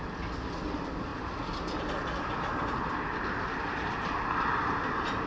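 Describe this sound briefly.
Freight train cars, tank cars and covered hoppers, rolling slowly past with wheels clacking over the rail joints.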